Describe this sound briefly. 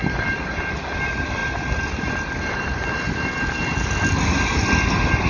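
Freight train cars rolling slowly past.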